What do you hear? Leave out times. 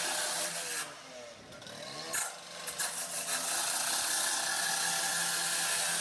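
Stihl two-stroke cut-off saw at high revs, its blade cutting through steel roof decking, loud and steady.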